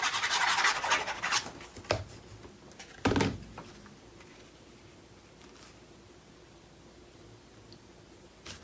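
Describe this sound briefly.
Hands handling paper and rubbing a patterned paper panel flat onto a cardstock page, dry paper-on-paper friction.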